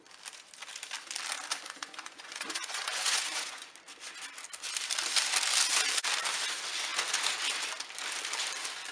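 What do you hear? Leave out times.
Stack of glued white paper sandwich bags being turned over and pulled open into a fanned star.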